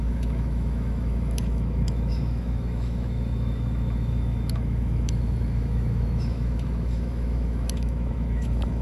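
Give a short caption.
Electric recliner's power actuator motor running steadily with a low drone as it drives the seat linkage, with a few faint clicks scattered through.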